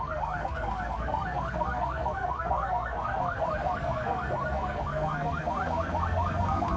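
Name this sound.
siren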